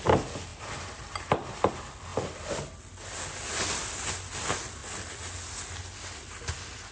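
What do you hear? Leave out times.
Thin plastic bag rustling and crinkling as a ball of dough is wrapped in it by hand.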